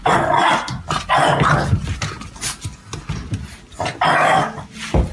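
A puppy barking: about three short, high barks with quieter yips between them, then a sharp knock near the end.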